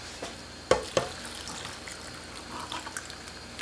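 Cooked potato slices and broth poured from a pot into a stainless steel container of salted yeolmu greens: soft wet splashes and drips, with two sharp taps about a second in.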